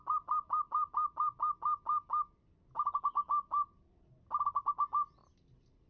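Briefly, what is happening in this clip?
Zebra dove (perkutut) calling in bursts of rapid staccato cooing notes.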